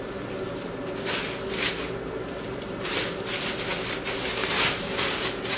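A thin plastic bag crinkling and rustling in irregular bursts as roasted chiles are dropped into it, over a faint steady hum.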